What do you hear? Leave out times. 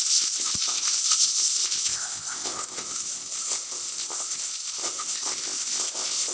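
Sliced onions tipped into hot oil in an aluminium pan, sizzling steadily as they fry. A metal slotted spoon stirs them, scraping and clinking against the pan many times.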